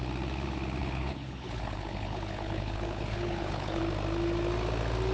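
Farm tractor engine running steadily under load as the tractor drives through mud, its pitch climbing slightly in the second half.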